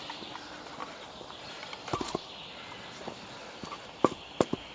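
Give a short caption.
Camp axe striking wood: scattered sharp chopping knocks.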